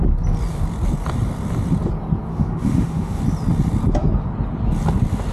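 Riding noise from a bicycle on a paved path: an uneven rumble of wind on the microphone mixed with the bike's rattle, going on without a break.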